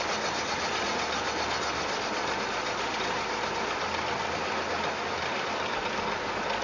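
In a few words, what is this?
lathe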